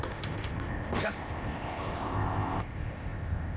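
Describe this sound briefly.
Tennis ball being struck by rackets and bouncing: a scatter of sharp pops.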